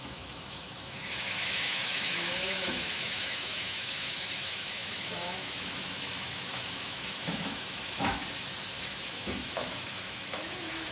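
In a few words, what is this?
frying pan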